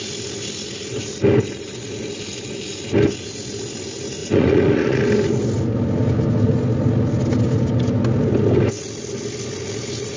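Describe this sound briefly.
Sandpaper held by hand against a wooden bowl of ash, mahogany and walnut spinning on a wood lathe: a steady scratchy hiss over the lathe motor's hum.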